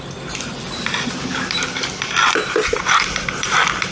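Light plastic clicks, taps and scrapes from a Panasonic 14.4/18 V cordless drill being handled and turned by hand, with no motor sound: the drill does not run. The clicking gets busier about halfway through.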